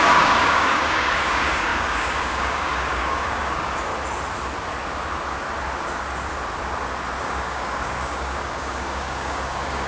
By main gates at Purcell School
16 August, 10:07